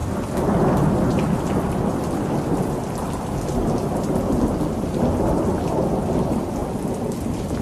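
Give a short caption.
Steady rain falling with thunder.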